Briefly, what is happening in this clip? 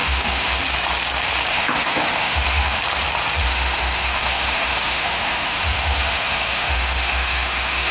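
Chopped onion and tomato sizzling as they sauté in oil in a stainless steel pot.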